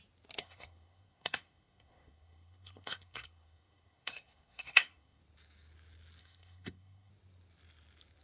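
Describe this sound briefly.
Clear glitter slime being handled: an irregular run of sharp clicks and small sticky pops and crackles as it is poked and pulled out of a glass jar.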